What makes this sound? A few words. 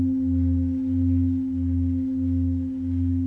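singing bowl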